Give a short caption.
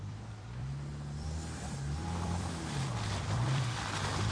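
2024 Toyota Tacoma pickup's engine running under load off-road, its note rising and falling as the throttle changes. It grows steadily louder as the truck approaches.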